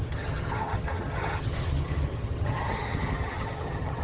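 Marker tip drawing on paper: several scratchy strokes of different lengths as the outline is drawn, the longest lasting about a second.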